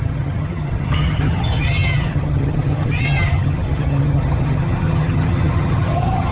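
A cat meowing: two short, high-pitched cries that rise and fall, about a second apart, over a low rumble that grows louder in the second half.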